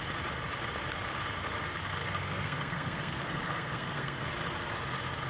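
Steady low hum and hiss of night-time outdoor background, with no thunder heard although lightning is flashing; a few faint short high chirps come through.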